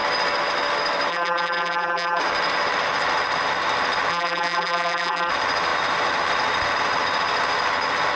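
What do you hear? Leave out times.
Metal lathe turning an aluminium cylinder-head blank, the cutting tool working in to form a shoulder on the boss: a steady motor and cutting noise with a few steady tones.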